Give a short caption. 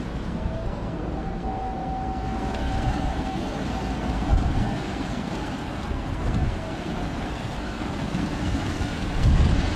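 Aquarama Stargate S10 rollover car wash running over a car: a steady mix of machine motor noise and wash noise, shifting a little as the gantry works.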